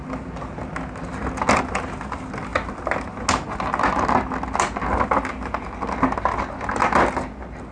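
Stiff plastic packaging being handled: a clear plastic cover pulled off a black plastic blister tray, giving a run of sharp clicks and crackles, the loudest near the end.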